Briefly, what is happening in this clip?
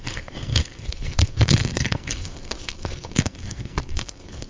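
Crunchy dry soap bars being cut with a flat blade.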